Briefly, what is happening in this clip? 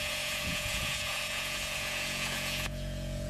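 Plasma cutter arc hissing steadily as it cuts through the nuts on the bulldozer blade's cutting-edge bolts.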